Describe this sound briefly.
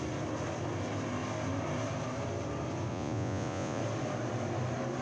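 Dirt late model race cars running laps on a dirt oval, their V8 engines loud and continuous, the engine note rising and falling as cars pass.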